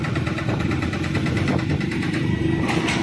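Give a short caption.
Busy road traffic: vehicle engines running.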